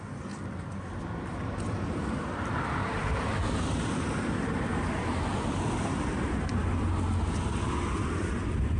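Distant passing engine noise that builds over about four seconds and then holds steady.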